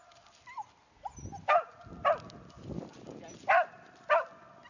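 A dog barking in short, sharp single barks, in two pairs about two seconds apart, as it waits for a stick to be thrown into the water.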